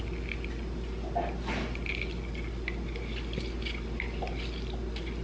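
A lime being squeezed in a handheld citrus press: faint squishing and juice dripping, with a few small clicks, over a steady low hum.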